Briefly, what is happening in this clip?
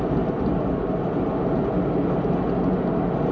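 Heavy military truck's diesel engine running steadily while driving, heard from inside the cab with road and cab rattle noise. The engine hum holds an even pitch.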